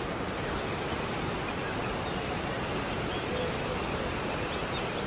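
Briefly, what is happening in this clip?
Tropical forest ambience.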